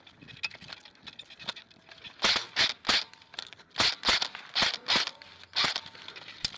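An airsoft rifle firing about ten single shots in quick, uneven succession, each a sharp crack, starting about two and a half seconds in. Before that, softer clicks and rustling.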